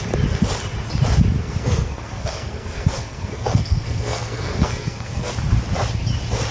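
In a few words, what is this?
footsteps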